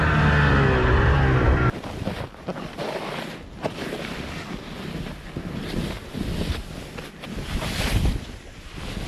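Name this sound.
snowboard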